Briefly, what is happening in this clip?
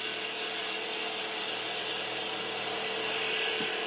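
CNC wood lathe running with a steady motor hum while its cutter shaves a spinning wooden spindle.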